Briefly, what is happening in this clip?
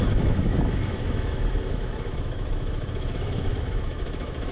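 Zontes X1 350 motorcycle's liquid-cooled single-cylinder engine running.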